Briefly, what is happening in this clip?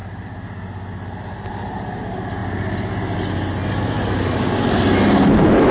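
Diesel locomotive engine running at the head of a freight train as it approaches, with a steady low tone.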